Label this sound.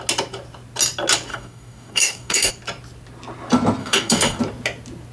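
ratchet wrench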